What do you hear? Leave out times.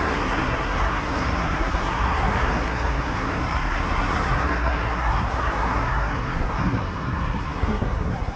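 Road traffic on a busy street: a steady wash of car engines and tyres with a deep rumble, swelling several times as cars pass close by.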